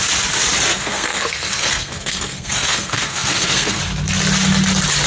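Small plastic bags of diamond-painting resin drills rustling and crinkling as they are handled, in repeated short bursts.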